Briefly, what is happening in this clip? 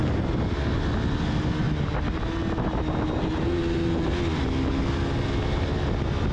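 Motorcycle engine running under way.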